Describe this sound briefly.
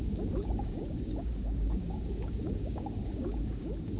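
Underwater ambience: steady low bubbling and gurgling of water over a deep rumble, unchanging throughout.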